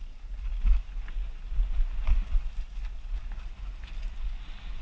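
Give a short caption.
Wind rumbling on a helmet-mounted camera's microphone as a mountain bike rolls along a dirt singletrack, with scattered light rattles and clicks from the bike.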